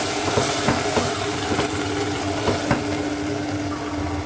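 Boiled peas sizzling in hot oil and tomato purée in a nonstick pot while a wooden spatula stirs them, giving a few light scrapes and taps. A steady hum runs underneath.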